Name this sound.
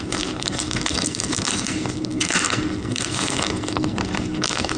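card pack wrapper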